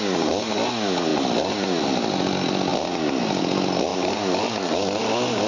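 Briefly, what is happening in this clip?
Husqvarna 550 XP Mark II 50 cc two-stroke chainsaw running hard while cutting firewood rounds. Its pitch keeps swinging up and down.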